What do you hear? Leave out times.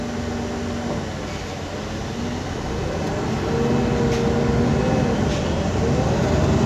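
Inside a 2013 MAN Lion's City G articulated bus running on CNG, its MAN E2876 engine and ZF Ecolife six-speed automatic gearbox are heard.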